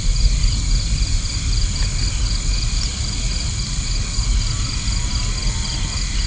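Night insects chirping in a steady, rapid high-pitched pulsing trill over a steady low rumble.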